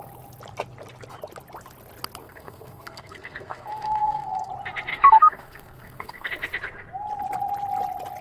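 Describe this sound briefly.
Wetland nature soundscape: water trickling.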